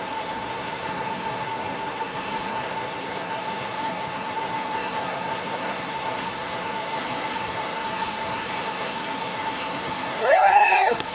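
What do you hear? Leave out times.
Steady rushing of breaking ocean surf.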